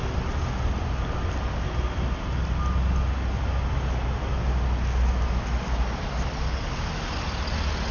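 Road traffic on a city avenue: a steady low rumble of passing vehicles that swells in the middle.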